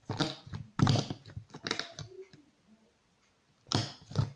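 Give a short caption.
Slime being squeezed, pulled and pressed into a plastic tub by hand, making short sticky clicks and crackles in several bursts.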